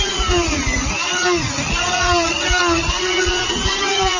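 Small handheld rotary tool's motor running with a whine whose pitch dips and recovers several times.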